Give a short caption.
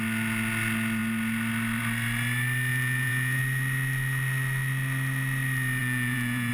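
Electric motor and propeller of a Multiplex Fun Cub RC plane in flight, heard from on board: a steady motor whine with propeller buzz.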